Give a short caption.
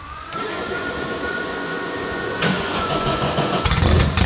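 Audi Quattro S1 E2 Group B rally car's turbocharged inline-five being started.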